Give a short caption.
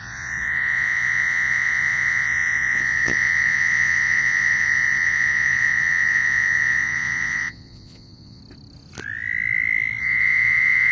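Frogs calling.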